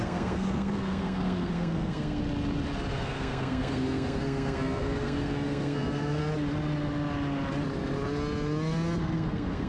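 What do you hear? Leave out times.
Racing kart engine heard onboard under hard driving. Its pitch climbs as the kart accelerates and drops back as it slows for corners, over and over.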